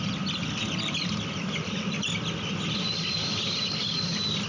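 A large flock of eight-day-old broiler chicks peeping, many high chirps overlapping, over a steady low machine hum. A thin, steady high tone sounds for about a second and a half past the middle.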